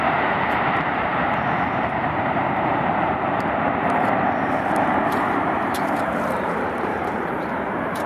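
Boeing 737-800's CFM56-7B jet engines running: a steady, rushing jet noise that slowly grows fainter.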